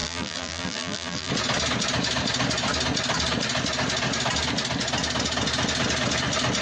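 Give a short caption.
Fishing boat's engine running steadily with a low, rapid throb.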